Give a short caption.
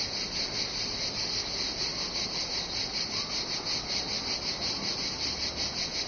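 Chorus of cicadas: a steady, high-pitched buzz with a fast pulsing texture.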